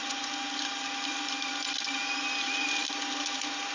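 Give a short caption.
Hard plastic Habitrail OVO hamster cage parts clicking and knocking as they are handled and fitted together, over a steady hum.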